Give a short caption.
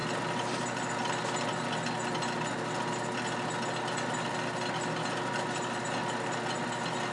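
A couple of clicks.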